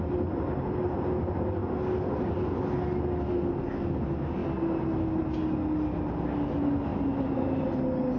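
Tram running along a street, heard from inside the car: a steady rumble and hiss of wheels on rail, with a motor whine that slowly falls in pitch.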